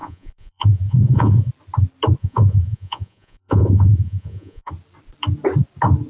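A person breathing slowly and deeply: two long breaths about three seconds apart, with faint, irregularly spaced clicks between them.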